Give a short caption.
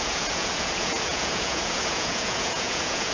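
A small woodland waterfall rushing steadily into a rocky pool.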